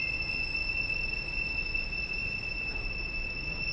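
Violin holding one very high, thin note, quiet and steady.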